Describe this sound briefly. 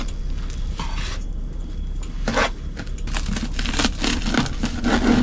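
A knife sawing through a crispy, pan-toasted grilled cheese sandwich: a run of irregular scratchy, crunching strokes as the blade cuts the toasted crust.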